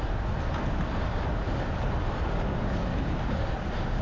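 Steady wind rush on an action camera's microphone, with tyre and road noise, while riding a road bike at speed.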